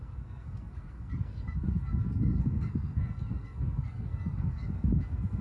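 Wind buffeting the microphone in gusts, loudest around the middle and again near the end, with faint repeated honking of geese.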